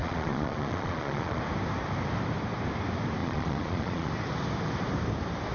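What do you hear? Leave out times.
Sea surf washing steadily onto a shallow sandy beach, with wind rumbling on the microphone.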